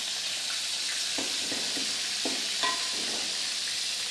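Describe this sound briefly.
Cut eggplant pieces sizzling as they deep-fry in hot oil in a wok.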